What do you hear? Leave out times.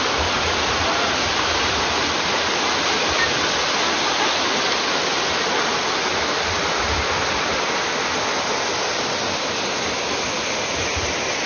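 Small waterfall cascading down a rock face, a steady rushing of water.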